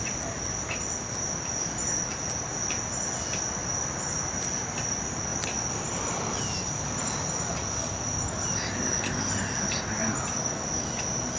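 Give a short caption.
Insects trilling in one steady, unbroken high-pitched note, with faint short chirps scattered over it.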